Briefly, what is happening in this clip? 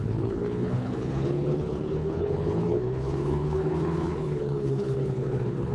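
Small single-cylinder four-stroke pitbike engine running hard while riding, its pitch rising and falling continually with the throttle, with a few quick revs upward.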